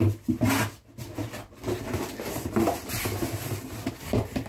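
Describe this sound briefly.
Close handling noise: a cardboard case of snack bags is picked up and moved around right next to the microphone. It gives a string of sharp knocks with rustling in between.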